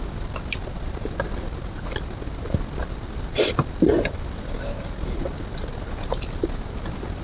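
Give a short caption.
Close-miked eating sounds: chewing and wet mouth smacks while eating rice and fish by hand, with fingers pressing and scraping food on a plate.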